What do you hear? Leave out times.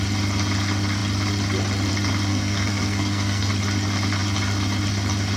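Steady electric hum of an aquarium pump with a low, even water noise.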